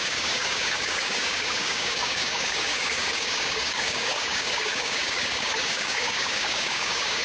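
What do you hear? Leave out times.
Small rocky forest stream trickling steadily over stones.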